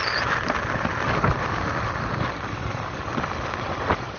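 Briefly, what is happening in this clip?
Wind rushing over the microphone with steady engine and road noise from riding on a motorcycle.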